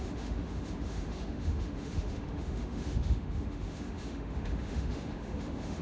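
Steady low rumbling noise with a faint hiss above it, no distinct events.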